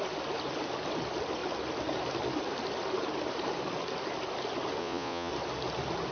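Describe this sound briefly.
Shallow creek water running steadily over rocks, an even trickling that does not change.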